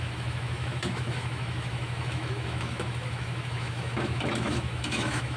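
A ladle stirring a thick curry in a wok, with one sharp knock of the ladle against the pan about half a second in and more scraping and clatter near the end, over a steady low hum.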